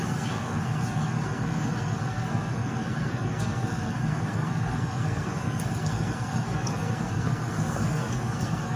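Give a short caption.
Breaded chicken lollipops deep-frying in hot oil: a steady bubbling sizzle with scattered small pops, over a steady low hum.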